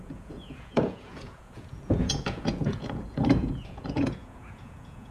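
Ratchet wrench clicking in quick strokes as it turns a bolt on a landing-gear mounting plate on a plastic kayak deck, in a dense run from about one and a half to four seconds in. A few separate knocks and clacks come before it.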